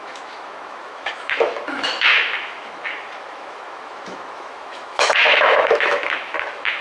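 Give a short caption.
Nine-ball break.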